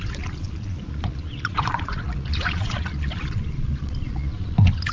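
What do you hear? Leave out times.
Canoe paddle strokes heard from a camera on the paddle.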